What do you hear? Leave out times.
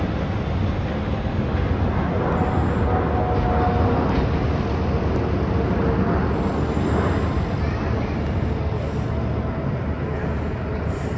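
A vehicle passing over steady urban background noise.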